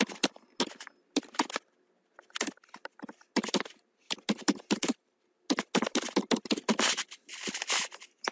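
Typing on a computer keyboard: quick, irregular runs of key clicks with short gaps between words.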